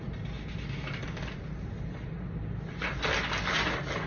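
A sheet of paper rustling and crinkling as it is handled, in a short flurry about three seconds in, over a steady low room hum.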